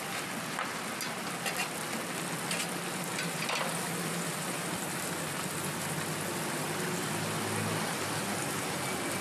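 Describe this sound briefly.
Egg, corn and shredded cheese sizzling on a hot flat-top griddle.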